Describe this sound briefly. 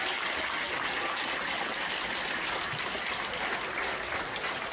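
Theatre audience applauding: dense, steady clapping from a full house.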